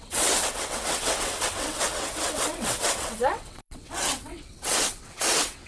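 Ground soybean grains rustling and swishing on a round bamboo winnowing tray as it is shaken and tossed, in rhythmic strokes about twice a second: winnowing to separate husks from the ground beans.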